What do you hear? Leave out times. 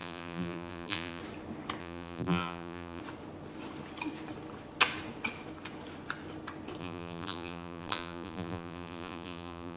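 Close-miked chewing and biting of a beer-battered fish taco and tortilla chips.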